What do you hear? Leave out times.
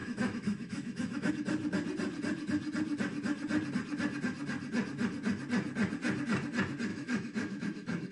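Coping saw cutting the scribe into a wooden glazing bar.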